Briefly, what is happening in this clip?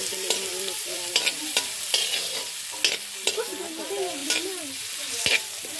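Chopped garlic, shallots and ginger sizzling in a metal wok while a spatula stirs them, its edge scraping and clicking against the wok many times.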